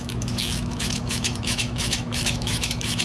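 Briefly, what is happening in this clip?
Small socket ratchet clicking in quick runs of clicks with short pauses, as it turns nuts on the bolts of a stainless-steel grappling hook.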